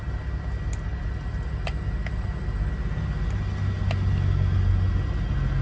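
A semi truck's diesel engine idles with a steady low rumble that grows a little louder about halfway through, and a few faint sharp clicks sound over it.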